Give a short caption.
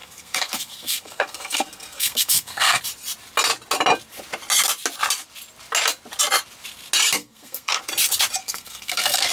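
Tile-setting work noise: a fast, dense run of scrapes, clicks and clatter from porcelain tile, plastic leveling clips and a notched trowel working thinset mortar over an uncoupling membrane.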